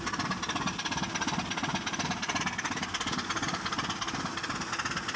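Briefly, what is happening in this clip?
A ship's diesel engine running steadily with a rapid, even knock.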